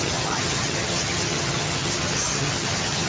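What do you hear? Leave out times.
Steady hiss and a low steady hum, the background noise of a conference-room recording.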